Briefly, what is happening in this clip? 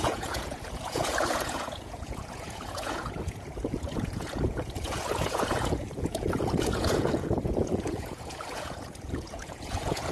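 Shallow stream flowing and gurgling over rocks, rising and falling in uneven swells, with a low rumble underneath.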